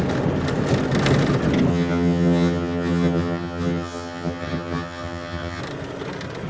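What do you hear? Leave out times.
Car driving slowly on a rough dirt road, heard from inside the cabin: a steady engine and tyre rumble with a few bumps and knocks.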